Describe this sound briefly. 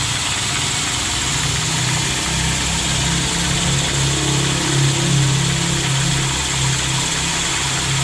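A machine's steady low hum under a continuous hiss of running water from a hose.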